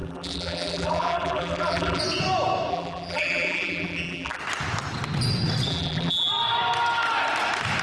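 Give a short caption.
Basketball game in a gymnasium: the ball bouncing on the hardwood floor and players shouting and calling out, echoing in the large hall.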